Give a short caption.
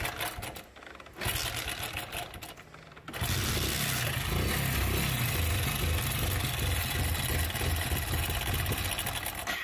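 Hero Splendor motorcycle engine being kicked over without starting, making a strange abnormal mechanical noise. Three separate kick strokes.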